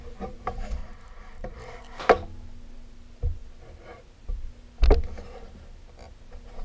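Commander Angel ceiling fan motor humming as it starts from standstill and spins up, a fan whose bearings the owner judges badly worn. Scattered clicks and knocks sound over the hum, the loudest a thump about halfway through.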